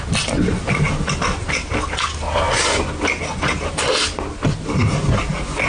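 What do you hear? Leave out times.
Close-miked eating sounds of fried rice eaten by hand: chewing, lip smacks and wet mouth clicks.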